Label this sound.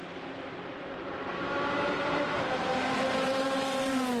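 race car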